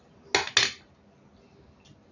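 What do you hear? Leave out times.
Spoons and forks clinking and scraping on plates during a meal, in scattered short clicks.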